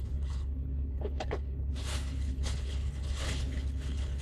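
Paper food wrapper crinkling loudly as it is unwrapped from about two seconds in, after a few short slurps through a drinking straw. Under it runs the steady low hum of an idling vehicle engine.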